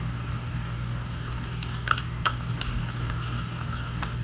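Plastic spoon stirring thickening slime (glue mixed with OxyClean laundry soap) in a small plastic bowl, giving a few sharp clicks and taps against the bowl about two seconds in and again near the end.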